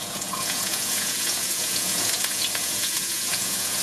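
Chopped onion dropping into hot olive oil in a small nonstick frying pan and sizzling steadily, with a wooden spoon scraping more onion off a cutting board into the pan.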